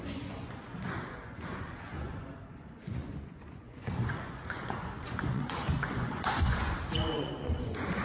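A table tennis rally: the celluloid-type ball clicks off rubber-faced bats and the table top in a quick back-and-forth. A louder thump comes about two-thirds of the way through.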